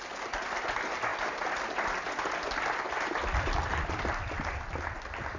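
Audience applauding, many hands clapping together, fading away near the end; a low hum comes in about three and a half seconds in.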